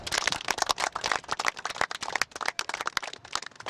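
Microphone handling noise: dense, irregular crackling and rustling clicks as the microphone is fumbled and passed from one hand to another.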